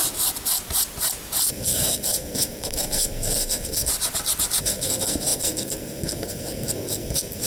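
Sturdy paintbrush dry-brushing white acrylic paint onto a miniature wooden plank floor: a rapid run of short bristle strokes on the wood. A single sharp click about two and a half seconds in.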